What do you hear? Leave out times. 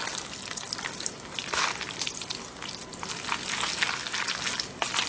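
Chopsticks mixing jajangmyeon noodles through a runny black bean sauce in a bowl: wet squelching and dripping with scattered small clicks.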